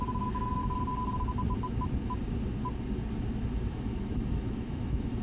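Online spin-the-wheel name picker ticking through a laptop speaker as the wheel spins: quick, even ticks that slow and space out over about three seconds until the wheel stops, over a steady low hum.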